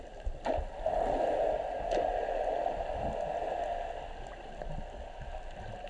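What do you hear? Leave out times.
Underwater sound picked up by a camera in its waterproof housing: a steady, muffled rush of moving water with gurgling.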